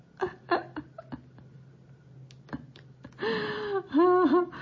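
A woman making short wordless vocal sounds, like humming, about three and a half seconds in, after a few faint taps.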